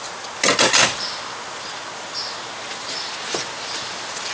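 Pre-cut 12-ounce fiberglass tape being handled and laid into a fiberglass canoe hull: a quick cluster of three short rustles about half a second in, then faint scattered rustling.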